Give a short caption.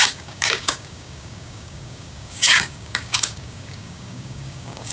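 Large cardstock oracle cards being flipped through by hand, one at a time.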